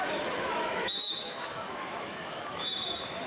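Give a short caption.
Many overlapping voices of spectators chattering in a large gym.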